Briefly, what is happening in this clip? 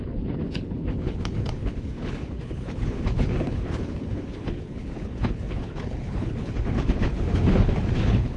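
Scattered clicks and knocks of a screwdriver and hands working the plastic grille trim and headlight clips on a VW Golf Plus front end, over a steady low rumble.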